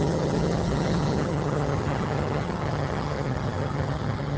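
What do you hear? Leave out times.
Storm surf breaking and washing up the beach under strong wind, with gusts buffeting the microphone in a low rumble.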